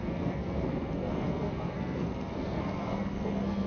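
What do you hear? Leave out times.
Passenger train running along the track, heard from inside the coach: a steady rolling rumble with a low hum.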